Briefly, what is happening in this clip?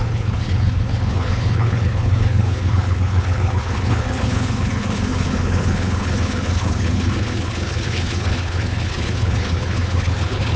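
CP ES44AC diesel locomotive leading a long intermodal freight past at speed: a steady low rumble of engines and rolling cars.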